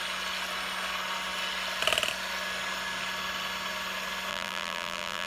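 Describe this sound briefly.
Electric mixer running steadily, beating egg whites and sugar into meringue.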